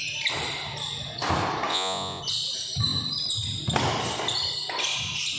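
Badminton doubles rally: a series of sharp racket hits on the shuttlecock, with the players' footwork and shoe squeaks on the court floor.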